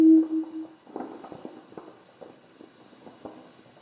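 A steady held tone ends about a second in, followed by faint, irregular crackling of paper being folded by hand.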